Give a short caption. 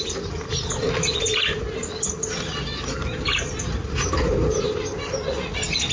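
Small cage birds chirping, with rustling and fluttering of wings and scattered sharp clicks, over a faint steady hum.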